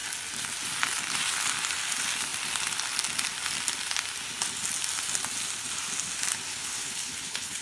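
Baby bok choy sizzling in a hot cast-iron wok: a steady hiss with scattered small pops as the vegetable's own moisture cooks off against the dry, oil-free pan.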